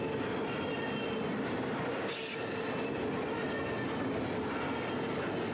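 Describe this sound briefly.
Double-stack intermodal container cars of a freight train rolling past, loud and steady: steel wheels running on rail with a wavering wheel squeal and a few sharp clacks.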